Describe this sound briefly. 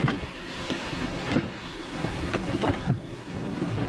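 Automatic car wash heard from inside the car.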